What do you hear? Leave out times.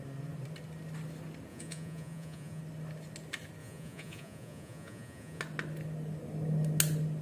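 Scattered small clicks and taps of a screwdriver and hard plastic parts as a car stereo mounting frame is worked on by hand.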